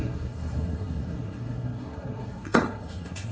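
Metal-on-metal clink as a motorcycle front fork cap bolt is hand-tightened with a socket, one sharp click about two and a half seconds in, over a steady low workshop hum.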